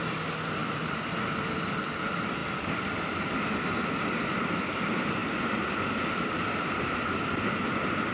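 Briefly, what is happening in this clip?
Steady rush of wind over the microphone of a moving motorcycle, with its engine and road noise running underneath.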